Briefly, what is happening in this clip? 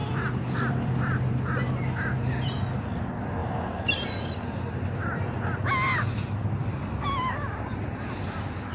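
Ring-billed gulls calling: scattered harsh, wavering cries.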